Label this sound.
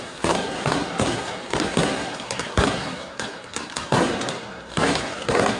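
fireworks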